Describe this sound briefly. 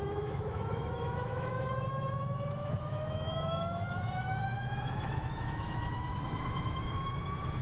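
Vectrix VX-1 electric scooter's straight-cut reduction gear whining under acceleration from a standstill.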